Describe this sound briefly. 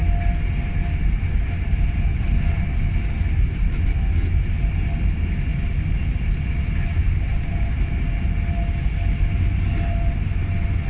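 Cabin running noise of a Class 390 Pendolino electric train at speed.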